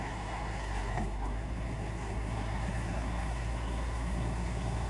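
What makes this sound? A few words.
skid-steer loader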